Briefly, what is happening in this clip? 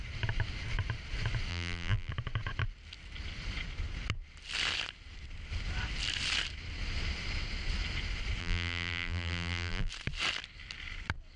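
Robalo powerboat running through rough, choppy water: a steady low rumble under repeated splashes of spray and waves against the hull.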